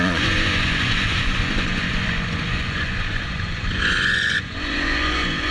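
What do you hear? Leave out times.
Dirt bike engine under way, rising in pitch again and again as the throttle is opened and falling back between, as the rider accelerates and slows along a rough track.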